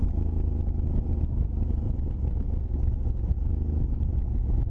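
Motorcycle on the move, its engine running steadily under a heavy, constant wind rumble on the action camera's microphone.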